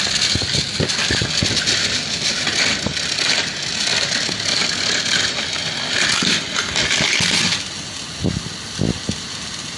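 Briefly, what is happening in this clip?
Battery-powered plastic toy trains running on plastic track, with a steady run of small clicks and rattles.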